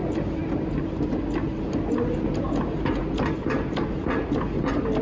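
Hydraulic hand pump being worked to build pressure in a hydraulic bolt tensioner: a run of quick, irregular mechanical clicks and ticks from the pump and its handle.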